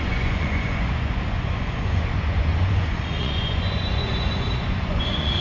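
Outdoor background with a steady low rumble, with a few faint high-pitched chirps about halfway through and again near the end.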